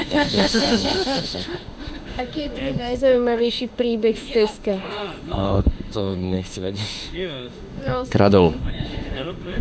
abstract:
i heard you like tesco... why? :: it's not that i love it, but in this city it is the place to which i have the closest relation... maybe i should be ashamed of that... i love to come to this place during walks at night... cause there are quite strange things happening... :: which strange things? :: you can meet very interesting people here... :: which is your most exciting experience at tesco? :: you don't wanna know... :: he stole! :: i didn' t steal anything, but in fact it was much more interesting... i didn't do anything bad... :: not any illegal activity? how boring... :: look, somebody wrote down a phone number here :: on kamenne square? in front of tesco? this must be of some service related to the prior department store... :: rather yes :: so, should we call there? :: okay, let's call... :: maybe it was dictated by somebody or it' s even a message left for someone... :: 290 658 :: you think thats a five?
OD Tesco, Bratislava, Slovakia